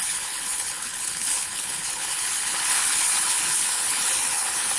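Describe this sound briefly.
Thick uttapam batter sizzling as it is ladled onto a hot dosa tawa and spread in a circle, the sizzle showing the griddle is properly hot.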